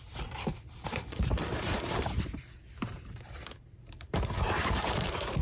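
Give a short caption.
A parcel being opened by hand: packaging torn and rustled in several uneven spells.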